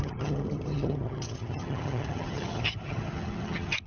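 An engine running steadily, with wind and handling rustle on the handheld microphone and a couple of brief rattles.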